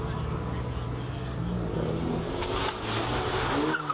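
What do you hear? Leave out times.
Alpine A110 sports car's turbocharged four-cylinder engine revving as it drifts in circles.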